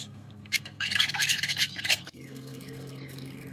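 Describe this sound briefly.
Birds chirping and singing short repeated phrases over the low, steady drone of a distant engine that fades out later on, with a few sharp knocks.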